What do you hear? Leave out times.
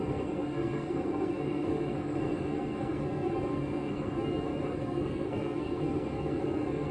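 KiHa 11 diesel railcar running, heard from on board: a steady engine drone with a hum and rail rumble underneath.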